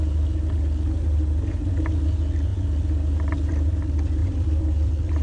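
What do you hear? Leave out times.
Fishing boat's motor running steadily at trolling speed, a loud low rumble.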